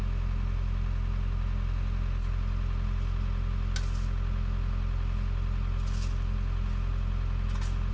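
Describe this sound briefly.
New Holland skid steer's diesel engine idling steadily.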